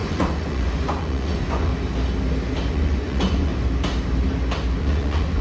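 Kominato Railway trolley train running through a tunnel: a steady low rumble of the wheels on the rails, with repeated clacks about every half second as the wheels pass over rail joints.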